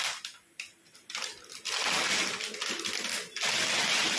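Plastic wrap and cardboard packaging of a large gift box being handled as it is unwrapped: a few sharp crackles at first, then a dense, crisp crackling rustle from about one and a half seconds in until near the end.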